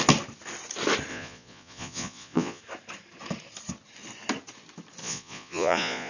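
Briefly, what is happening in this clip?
Utility knife slitting packing tape along a cardboard box.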